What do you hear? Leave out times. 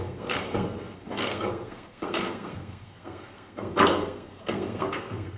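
Ratcheting box-end wrench clicking in repeated strokes as it turns the screw of a hinge pin puller pressing out a tight door hinge pin, with metal-on-metal clicks and clanks from the tool.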